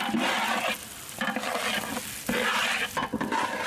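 A long metal spatula stirring freshly washed pulao rice into hot spiced fat in a large metal pot, the wet rice sizzling as it fries, in about three scraping strokes.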